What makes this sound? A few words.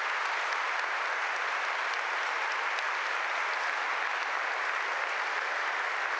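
applause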